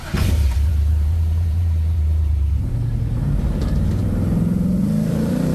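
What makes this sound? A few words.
car engine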